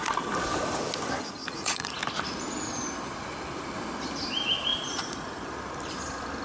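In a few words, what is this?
camera handling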